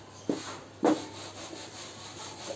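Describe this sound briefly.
A duster wiping marker off a whiteboard: soft rubbing strokes.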